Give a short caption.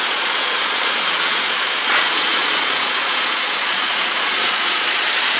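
Dyson Supersonic hair dryer running steadily, blowing into a plastic bin liner and filling it: a constant rush of air.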